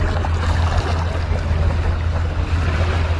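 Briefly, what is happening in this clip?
Shoreline ambience of small waves washing around the rocks and the wader's legs, under a steady low rumble of wind on the microphone.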